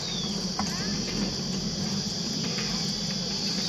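Steady high-pitched shrilling of insects, with a low steady hum underneath and a couple of faint short chirps.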